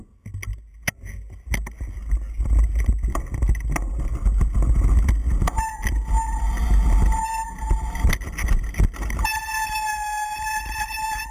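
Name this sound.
mountain bike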